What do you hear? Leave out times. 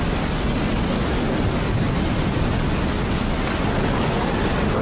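Steady rain with thunder.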